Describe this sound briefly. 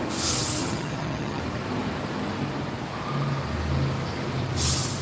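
Aerosol insect spray can hissing in a series of bursts.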